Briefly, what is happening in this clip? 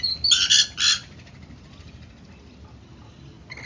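Rainbow lorikeets calling: a run of short high chirps.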